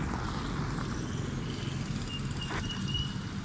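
Street traffic noise: a steady low rumble with a motorcycle on the road near the end.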